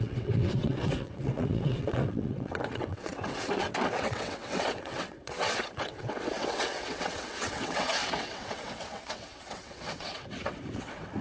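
Snow crunching and scraping in an irregular, rasping run as feet and the skis of a homemade ski bike move over packed snow.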